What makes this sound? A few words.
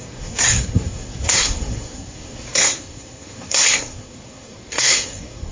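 tennis racket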